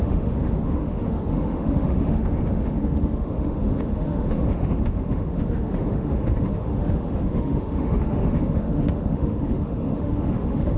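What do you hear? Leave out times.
Steady, loud rumble of wind buffeting the camera's microphone at speed on a fast downhill run.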